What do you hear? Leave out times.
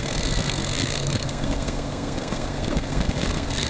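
Boat motor running steadily at low trolling speed, with a constant low hum, while wind buffets the microphone.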